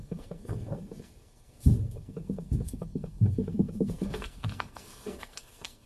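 Clear plastic parts bag and paper instruction card being handled: irregular crinkling and rustling with small knocks. The loudest knock comes about two seconds in.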